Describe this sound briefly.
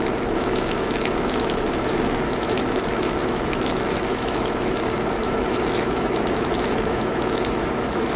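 A thin stream of hot water from a drip kettle pouring onto coffee grounds in a paper filter: a steady soft trickle with fine crackling, part of the later pours of a hand-drip pour-over.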